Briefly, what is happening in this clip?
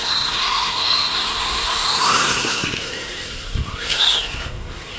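Brushless electric motor of a radio-controlled Traxxas Stampede 4x4 truck on a 3S LiPo whining as it is throttled up and down, the pitch rising and falling with each burst of speed.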